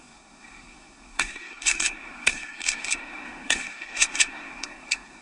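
Mossberg 500 pump-action shotgun fired three times in quick succession, each shot followed by the two clacks of the pump being worked back and forward, with a couple more clacks near the end.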